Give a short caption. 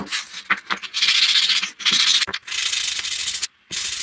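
A small brass piece rubbed by hand on a sheet of sandpaper laid flat, a scratchy hiss with each stroke.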